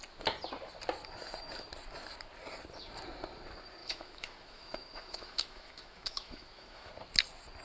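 Close-up eating sounds of braised crucian carp: soft chewing and mouth smacks, with scattered sharp clicks, the loudest two near the end.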